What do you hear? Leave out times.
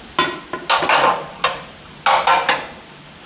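Hand tools clicking and clinking against metal on a riding lawn mower's front end.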